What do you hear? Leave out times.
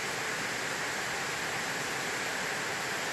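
Rain falling steadily on the roof, heard from inside beneath it.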